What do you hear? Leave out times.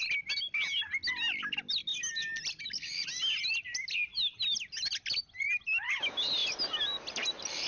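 Several oriental magpie-robins singing and calling at once in an excited, territorial chorus: quick, overlapping whistled phrases and squawks.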